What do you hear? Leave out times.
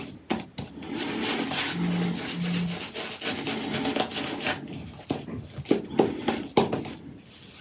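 Apshave Cashmere shaving brush swishing and rubbing wet shaving-soap lather over the face in quick, uneven strokes, whipping the soap into lather on the skin.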